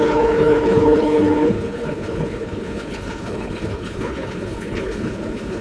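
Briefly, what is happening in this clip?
Horn of an ALCO WDG3a diesel locomotive sounding two blasts of several notes at once.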